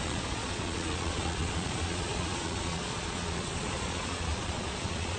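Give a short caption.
Foam spray gun hissing steadily as it blasts snow foam over a car's body.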